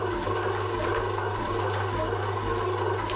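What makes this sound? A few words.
bread machine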